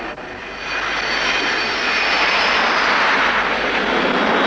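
Sukhoi Su-33 carrier fighter's jet engines as it passes low on landing approach, gear and hook down. The jet noise swells to a peak about three seconds in, with a faint high whine over it, then fades away.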